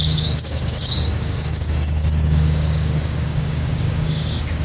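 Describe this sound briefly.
Small songbirds chirping and singing in short, repeated phrases, over a steady low background hum.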